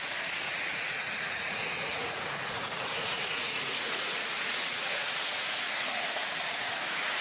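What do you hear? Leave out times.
Lionel O-gauge model freight train running on FasTrack, a steady rolling noise of wheels on the track that grows a little louder as the cars pass close.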